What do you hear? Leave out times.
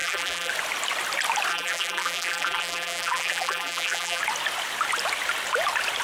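Shallow creek running over stones: a steady babble of flowing water with many small splashes and trickles.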